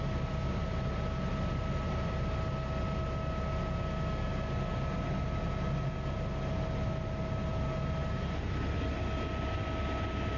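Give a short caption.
Helicopter in flight heard from inside the cabin.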